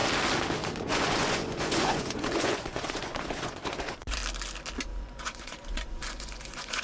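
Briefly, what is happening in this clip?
Plastic bag crinkling and rustling in the hands as its neck is gathered, twisted and sealed shut.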